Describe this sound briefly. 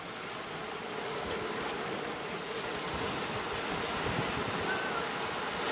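Ocean waves breaking and washing ashore.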